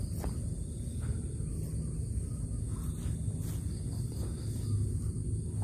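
Steady high-pitched insect drone over low outdoor rumble and rustle.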